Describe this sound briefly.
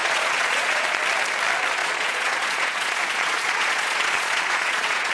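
Large theatre audience applauding steadily, dense clapping with no break.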